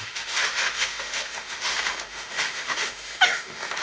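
Rustling and handling noise while searching for potatoes among stored groceries, with a short rising squeak about three seconds in.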